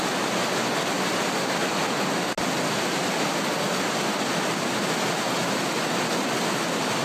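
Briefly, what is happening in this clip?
The Brenta river in flood, its fast, muddy water rushing in a steady, unbroken noise.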